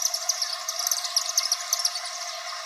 Corner of W. Perry and N. Marion Sts., Bluffton, IN, USA - Evening sounds, downtown Bluffton, IN
Evening sounds (barn swallows and cicadas), downtown Bluffton, IN. Recorded at an Arts in the Parks Soundscape workshop sponsored by the Indiana Arts Commission and the Indiana Department of Natural Resources.
Indiana, USA, 20 July 2019